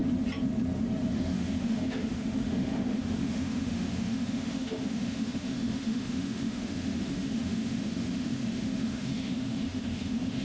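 Chilli paste sizzling in hot oil in a carbon steel wok while a metal ladle stirs and scrapes it around the pan, over a steady low hum.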